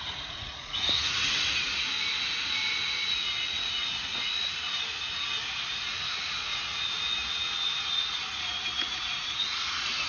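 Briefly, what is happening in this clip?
Workshop power tools running.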